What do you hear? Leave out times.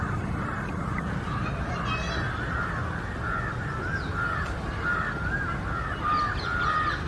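Rose-ringed parakeet chicks begging at the nest: a continuous run of harsh, rapidly repeated squawking calls as the parent feeds them.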